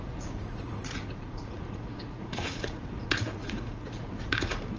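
Metal spoon clicking and scraping against a plastic bowl a few times during a meal, with quiet chewing, over a steady low hum.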